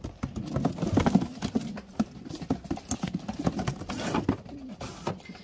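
Pigeons cooing, with a run of knocks and rattles as a racing pigeon is lifted out of a wire-topped wooden basket.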